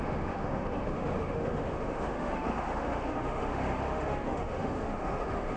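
TVS Apache RR 310's single-cylinder engine running steadily while the motorcycle is ridden at about 30 km/h over a rough dirt road, heard from the rider's seat as a loud, dense low rumble.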